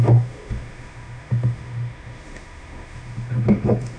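A few faint clicks and knocks from a computer mouse and desk being handled, over a low hum.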